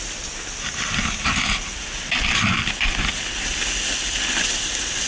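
Snow hissing and scraping under a rider moving down a groomed slope, with wind on an action camera's microphone. A short run of loud thumps comes about two seconds in and lasts about a second.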